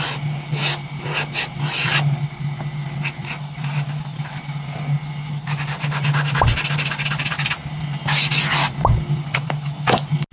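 Paint-marker nib scratching across paper in short strokes, with a flurry of quick strokes partway through and two brief sharp pops, over a faint steady low hum.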